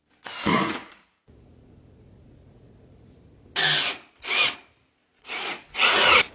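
Cordless drill drivers driving screws into wood in short trigger bursts: one about half a second in, then four quick bursts in the second half, the motor speeding up and slowing with each. The later bursts are a DeWalt driver sinking a screw through a wooden candle-cup foot into the box.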